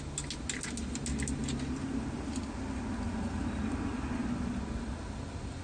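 A low, steady rumble that grows a little louder, with a few light clicks and taps as small cosmetic packaging is handled.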